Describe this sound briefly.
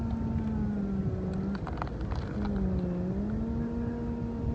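Small electric motor of a toy excavator whining steadily.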